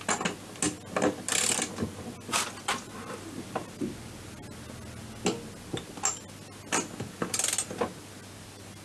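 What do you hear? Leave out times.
Socket ratchet clicking in short rasping bursts as the cylinder head nuts of a scooter engine are run down, three bursts in all, with scattered sharp clicks and knocks of metal tools between them.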